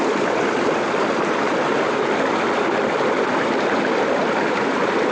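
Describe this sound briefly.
Running water, a stream flowing steadily over stones.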